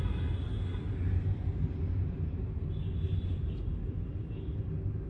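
Steady low rumble of a car's engine and tyres heard from inside the cabin while driving slowly in city traffic.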